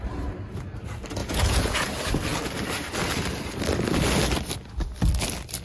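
Rustling and crinkling as packed bundles of hoodies are handled and loaded into a car, with a longer, louder rustle about three and a half seconds in.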